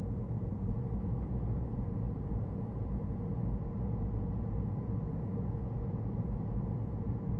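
Car driving along a road: a steady low rumble of engine and tyre noise, with no changes.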